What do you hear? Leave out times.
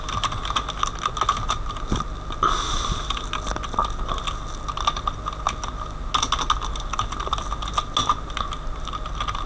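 Typing on a computer keyboard: a fast, irregular run of faint key clicks, broken by a few sharper single key strikes, over a faint steady hum.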